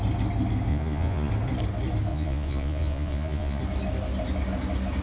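Cammed 350 V8 of an OBS pickup idling steadily with a little rumble through its Flowmaster 40 Series muffler.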